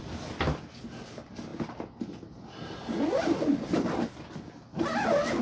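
Zipper of a padded soft crossbow case being pulled shut around the case in several rasping runs. A dog whines twice, around the middle and near the end.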